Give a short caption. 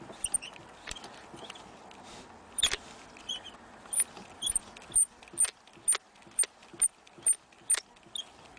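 Sharp metallic clicks and knocks from handling the fittings of a portable Columbia gramophone.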